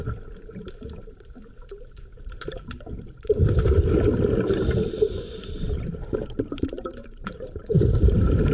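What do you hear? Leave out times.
Underwater recording beneath a docked boat's hull.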